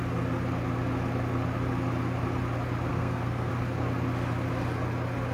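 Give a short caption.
Steady low hum with an even hiss over it, unchanging throughout: room background noise from a running machine.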